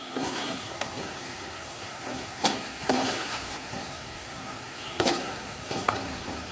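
Steel spatula scraping against an earthenware pot as raw chicken pieces are stirred and sautéed in green masala. There are about seven irregular strokes over a faint steady sizzle.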